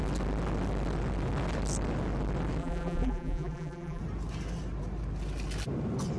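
Airliner cabin noise in flight: a loud, steady rush and low rumble of the engines and airflow. Its tone shifts slightly twice, about three and five and a half seconds in.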